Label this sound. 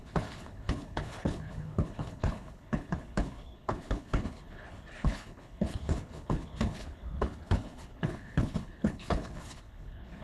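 punching bag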